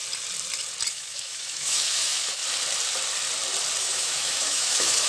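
Onion and green chilli paste sizzling as it goes into hot mustard oil in a kadhai. The sizzle grows louder about one and a half seconds in, then holds steady.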